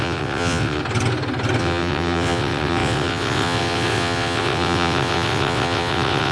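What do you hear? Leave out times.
John Deere farm tractor's diesel engine running steadily while the tractor's plough hydraulics lift a rear-mounted manual backhoe-loader bucket, with a few short knocks along the way.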